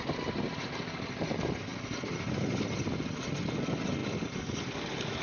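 Fishing boat's engine running steadily, a loud low rumble.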